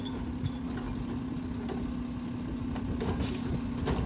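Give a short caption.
Front-load garbage truck with a Curotto-Can cart arm: diesel engine running and revving.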